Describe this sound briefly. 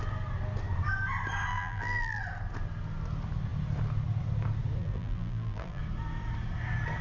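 Many gamecocks crowing over one another, several crows overlapping.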